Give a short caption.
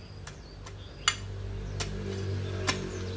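Rural outdoor ambience.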